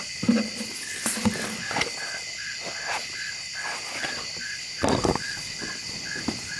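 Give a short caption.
Crickets and other night insects chirping.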